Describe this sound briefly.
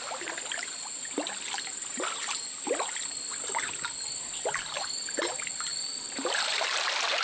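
A dog wading through shallow water, splashing step by step, over a steady high-pitched background whine.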